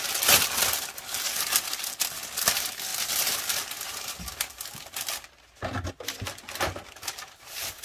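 Clear plastic bag around a plastic model kit's sprues crinkling and rustling as hands open it and work the sprues free. It goes quieter about five and a half seconds in, with a few soft knocks.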